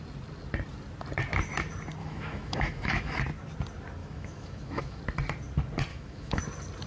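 Irregular sharp clicks and taps as a kitten bats and bites a small toy ball, in quick clusters of two to four, over a low steady hum.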